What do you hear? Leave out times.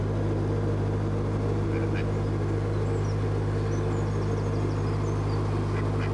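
Narrowboat's diesel engine running at steady revs, a constant low drone.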